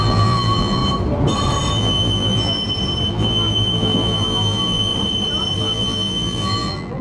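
Heritage tram's steel wheels squealing against the rails over the low rumble of the running car, a steady high-pitched squeal that dies away near the end.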